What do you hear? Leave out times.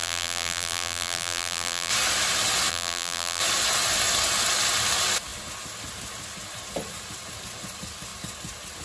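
Beef and eggplant sizzling in a hot nonstick wok as a wooden spatula stirs and turns them.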